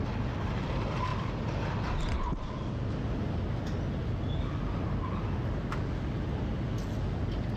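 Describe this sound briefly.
Steady low workshop background rumble, with a few sharp light clicks and taps of hand tools on the front suspension parts.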